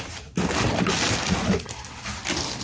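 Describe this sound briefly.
Cardboard shipping box being opened by hand: flaps bending and scraping, with plastic packaging rustling, in a string of irregular knocks and rustles.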